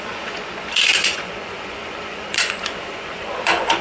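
Scattered sharp metal clicks and clinks from a large click-type torque wrench and its socket being handled and fitted onto the harmonic balancer bolt: one click at the start, a quick cluster about a second in, one at about two and a half seconds, and a couple near the end.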